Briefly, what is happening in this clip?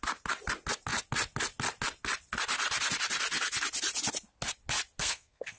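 A hand rubbing briskly over a freshly toned carved wooden wolf-head relief, wiping back the toning on the raised parts around the eye to bring out highlights.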